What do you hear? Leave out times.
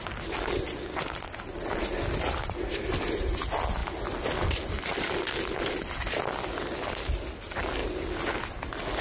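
Footsteps of a hiker and a leashed dog walking along a dirt forest trail covered with leaf litter: an irregular, continuous run of steps with sharp clicks and crackles through it.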